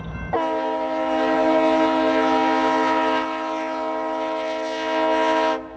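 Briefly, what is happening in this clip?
Leslie RS3L three-chime air horns on EMD SD60I freight locomotives sounding three blasts.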